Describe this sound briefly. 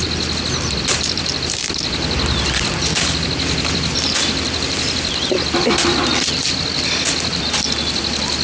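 Hands picking leafy greens: scattered sharp snaps of stems and soft rustling of leaves dropped into a woven bamboo basket, over a faint, steady high-pitched trill.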